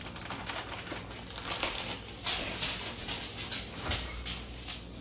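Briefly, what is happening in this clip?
Rustling and scattered light clicks from a plastic bag of shredded cheese being handled and closed, over a steady low hum.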